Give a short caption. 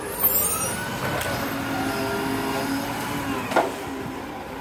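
Isuzu side-loader garbage truck at work: its diesel engine revs up and down while the hydraulic arm cycles. There are two sharp air-brake hisses and a few knocks from the arm and bin.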